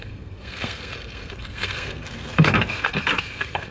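Plastic bag rustling, then a clatter of dishes and broken glass knocking together as they are rummaged through in a plastic tote, with a quick run of sharp clinks a little past halfway.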